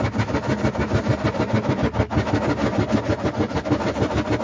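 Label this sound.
handsaw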